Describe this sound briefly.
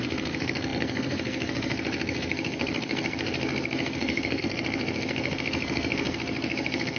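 A small wooden fishing boat's engine running at a steady pitch, unchanging throughout.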